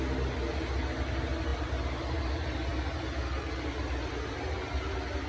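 Pressure washer wand spraying water onto a hard flat surface: a steady hiss of the jet over the low, steady hum of the washer's engine.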